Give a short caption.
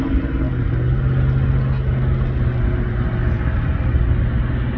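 Airliner jet engines rumbling steadily across the airfield.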